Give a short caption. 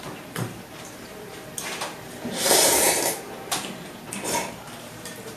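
A person slurping ramen noodles.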